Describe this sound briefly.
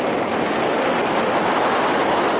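Strong wind blowing across the microphone.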